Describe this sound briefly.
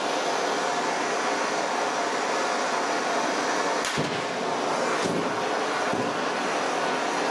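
Gas blowtorch hissing steadily as its flame plays on a row of disposable butane lighters, with about five sharp pops as the lighters burst.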